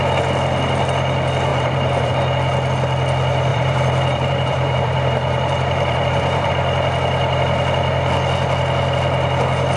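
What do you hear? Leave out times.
Engine and running gear of a two-foot gauge geared locomotive, powered by an internal combustion engine, heard from underneath while it rolls along the track: a steady low engine hum over a constant mechanical rumble.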